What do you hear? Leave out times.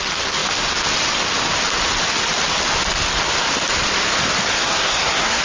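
Heavy rain falling steadily: an even hiss with scattered ticks of individual drops.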